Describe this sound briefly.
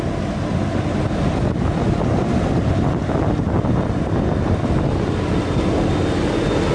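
Claas Jaguar 950 self-propelled forage harvester at work chopping maize and blowing it into a trailer: a loud, steady engine and chopper drone with a steady whine.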